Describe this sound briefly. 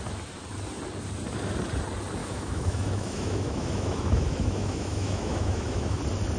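Wind buffeting the microphone and water rushing in the wake of a charter fishing boat under way, over a steady low hum from the boat.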